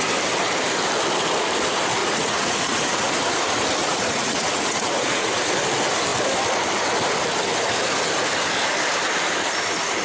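G gauge model train running on the track, heard close up from a camera riding on the train as a steady rolling rush.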